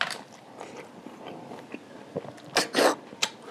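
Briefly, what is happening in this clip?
Close-miked eating sounds of a person chewing snail curry and rice: irregular wet smacks and clicks of the mouth, with a few longer sucking sounds as snails are drawn from their shells.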